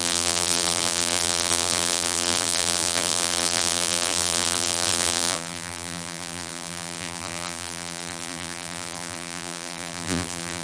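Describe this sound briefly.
Potato smileys deep-frying in hot oil in a pan: a dense, steady sizzle that starts suddenly as they go into the oil.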